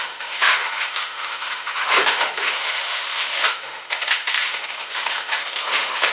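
Long red latex modelling balloon being pulled and twisted by hand, the rubber rubbing and squeaking against itself, with a few sharper squeaks along the way.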